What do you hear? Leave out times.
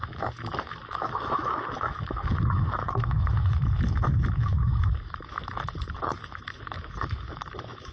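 Underwater sound on a shallow coral reef.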